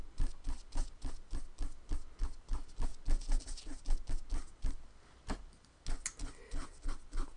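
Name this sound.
paintbrush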